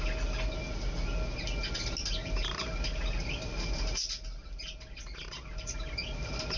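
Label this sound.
budgerigar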